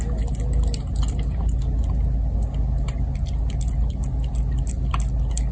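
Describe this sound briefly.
Feral tabby cat chewing wet cat food from a plate close by: a run of small wet chewing clicks and smacks, over a steady low rumble.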